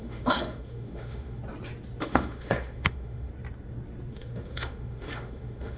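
A handful of soft clicks and knocks at irregular intervals over a low steady room hum: handling and movement noise as a person steps up to the camera, adjusts it and steps back on a hard floor.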